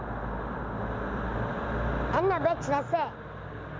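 Rumbling noise of a passing road vehicle, swelling to a peak about two seconds in and then easing off. A few words of speech come over it just after the peak.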